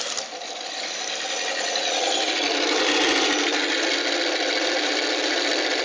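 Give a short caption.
Brushless Tamiya TXT-2 RC monster truck driving on gravel.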